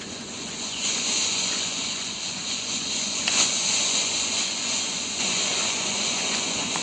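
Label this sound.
smoke grenade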